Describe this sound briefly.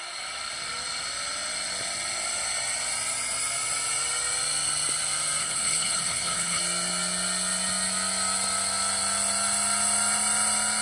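Aircraft turn coordinator's gyro spinning up.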